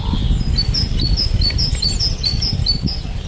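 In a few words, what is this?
bird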